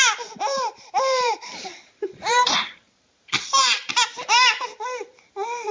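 Baby laughing hard in repeated bursts of high-pitched peals, each rising and falling in pitch, with short pauses between. The peals are weaker near the end.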